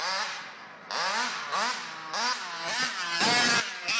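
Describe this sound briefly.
Large-scale RC buggy's 40cc two-stroke petrol engine revving hard as it is driven, the pitch climbing in quick repeated bursts as the throttle is worked.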